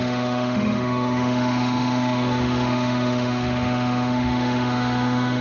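A motor running steadily, making a constant hum that holds one pitch.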